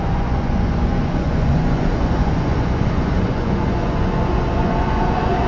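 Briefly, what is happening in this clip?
Train running past on the tracks: a steady, loud rumble of wheels on rail.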